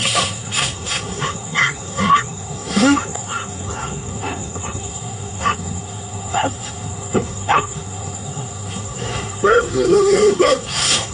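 A man whimpering and moaning in short, wavering whining cries, with gasps and sniffs in between. A longer wavering moan comes about nine and a half seconds in.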